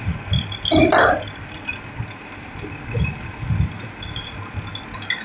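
A short light clink about half a second in, among a few soft low bumps from handling.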